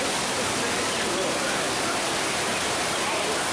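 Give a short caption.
Steady rushing water of an exhibit waterfall pouring into the tank.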